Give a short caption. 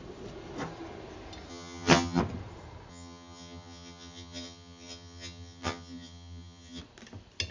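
Metal clicks and clinks of a valve spring compressor being worked on a Harley-Davidson Sportster Ironhead cylinder head while the valve springs and keepers are set.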